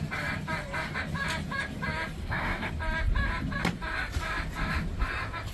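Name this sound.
chicken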